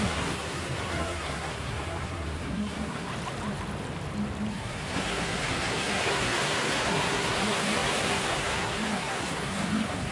Soundscapes > Nature
Playa Mauá Montevideo
People, waves and seagulls at the Maua beach of Montevideo, Uruguay.
ambient, america, beach, field-recording, montevideo, water